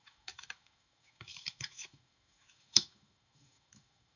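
Tarot cards being laid down and slid on a tabletop: scattered soft taps and scrapes, with one sharp card snap about two and a half seconds in.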